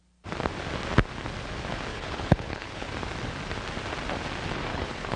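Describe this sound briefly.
Surface noise from an old film print's soundtrack running over the countdown leader.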